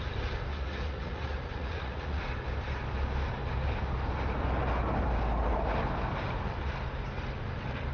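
Freight train's container flat wagons rolling past on the rails: a steady rumble of wheels on track that swells louder about four and a half seconds in, then settles again.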